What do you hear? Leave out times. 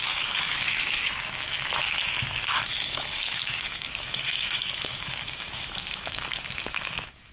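Diced potatoes frying in a pan over a campfire, sizzling steadily with small pops. The sizzle fades slightly.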